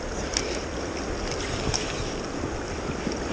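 Steady rush of a flowing river, with wind on the microphone and a couple of faint clicks.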